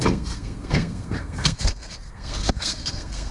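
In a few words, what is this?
knocking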